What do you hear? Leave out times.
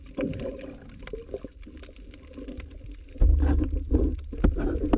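Underwater sound of water moving around a submerged camera: a steady muffled rumble with many scattered clicks and knocks.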